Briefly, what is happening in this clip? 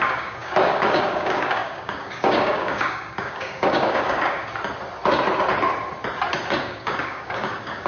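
Table-tennis rally: the celluloid ball clicking off rubber-faced bats and bouncing on the table in a steady back-and-forth rhythm of topspin returns, without a break.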